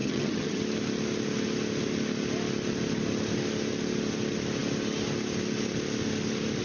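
Racing lawn mower engines running at a steady speed, a constant mechanical drone that holds one pitch without revving.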